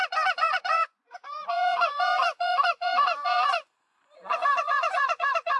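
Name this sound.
goose call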